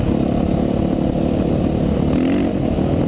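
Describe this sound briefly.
Dirt bike engine running under way on a gravel track, its pitch rising and falling with the throttle.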